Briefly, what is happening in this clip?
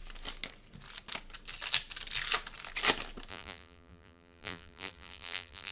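Foil trading-card pack wrappers and packaging being torn open and crinkled in irregular bursts, with a few sharp clicks.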